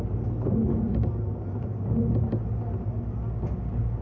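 Meitetsu 6500-series electric train heard from the driver's cab as it rolls slowly into a station platform: a steady low running hum and rumble, with a few short clicks and squeaks over the wheels.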